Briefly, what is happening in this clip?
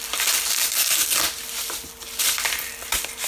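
A mailing envelope being torn open and rustled by hand.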